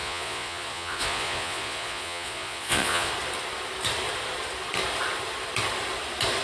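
Plastic spoon clicking against the rim and inside of a glass jar as its thick contents are scooped out: a series of sharp, separate clicks about once a second, coming a little faster near the end.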